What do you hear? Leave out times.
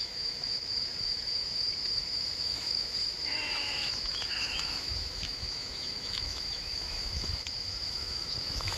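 Insects trilling outdoors.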